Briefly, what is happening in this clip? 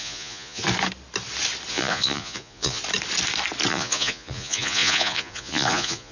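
Hands squeezing, tearing and pressing slime and foam clay, making irregular crackling and crinkling sounds.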